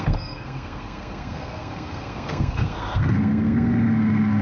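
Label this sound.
car engine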